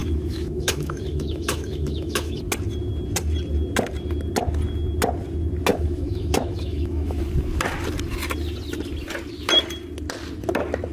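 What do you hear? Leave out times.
Hatchet chopping and trimming a forked green-wood branch.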